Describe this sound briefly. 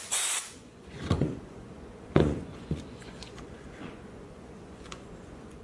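Compressed air from a blow gun hissing through a port of a Shurflo 12 V diaphragm water pump.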